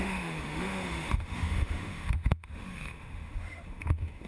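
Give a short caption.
Motocross dirt bike engine heard close up from the bike, revving up and falling back again and again as it accelerates and shifts along the track. Sharp knocks are scattered through.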